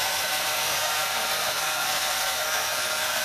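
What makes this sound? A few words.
car engine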